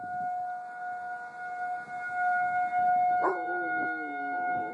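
A siren holds one steady tone. About three and a half seconds in, a dog joins it with a howl that starts high, slides down and wavers.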